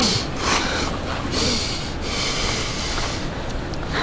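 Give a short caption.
A person breathing heavily through the nose: several loud, hissing breaths in and out, one after another.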